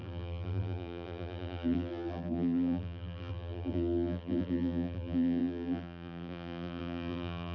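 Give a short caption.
KTM TBI two-stroke dirt bike engine revving in many short bursts, the throttle opened and closed again and again so the pitch rises and falls.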